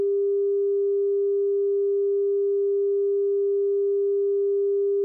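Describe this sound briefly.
Test tones from a Pioneer CT-939 cassette deck's output, as used for speed, level and wow/flutter measurement. A very high steady tone steps down in pitch through several short tones to a low one.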